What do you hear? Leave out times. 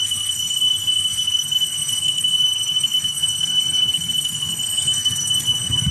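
Altar bells rung continuously at the elevation of the chalice during the consecration at Mass.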